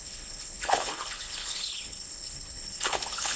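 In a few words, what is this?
machete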